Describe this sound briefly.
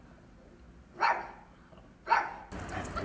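Dogs barking, among them a Boston terrier.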